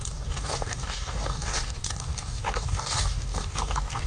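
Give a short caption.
Hands digging and scooping through wet, watery mud: a dense, irregular run of short wet squelches and sloshes over a steady low rumble.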